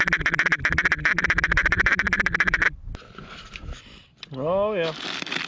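Dux duck call blown by mouth in a fast, even run of short quacking notes that stops abruptly about two and a half seconds in.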